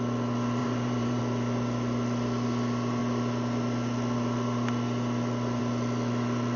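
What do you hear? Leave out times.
Steady low electrical hum.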